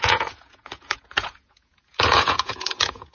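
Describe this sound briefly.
Hard plastic shell parts of a large Lego Galidor toy being handled and pulled apart, with scratchy clicking, scraping and clattering of plastic on plastic.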